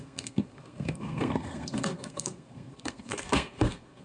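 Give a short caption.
A cardboard box and its packing being opened and handled: rustling and scraping broken by several sharp knocks and clicks, the two loudest close together late on.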